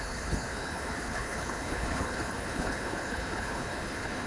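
Glassworking bench torch burning with a steady hiss while glass is heated in its flame.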